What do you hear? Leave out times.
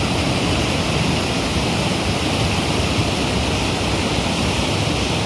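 Franklin Falls waterfall pouring, a loud, steady rush of falling water.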